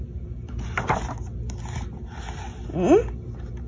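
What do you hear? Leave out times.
Pages of a picture book being turned by hand, with soft paper rustles.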